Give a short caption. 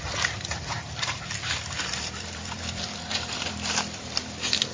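A group of small dogs playing on grass strewn with dry leaves: soft panting and scuffling, with irregular rustling ticks and no barking.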